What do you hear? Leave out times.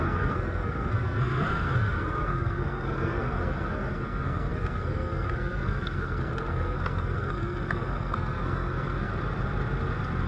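Several sport motorcycles' engines running and revving, their pitch rising and falling again and again, over a steady low rumble.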